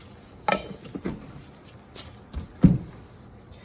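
Handling noise of printmaking tools on a work table: a few light knocks about a second in, and one heavier, low thump about three seconds in as a palette knife and an ink tin are set down and moved.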